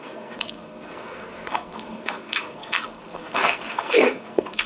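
Close-up eating sounds: chewing and lip smacks with scattered small clicks, then a louder wet suck a little after four seconds as the chopsticks are sucked in the mouth.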